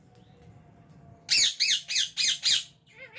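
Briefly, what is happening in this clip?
A flock of lovebirds giving shrill squawks and chirps in irregular bunched bursts.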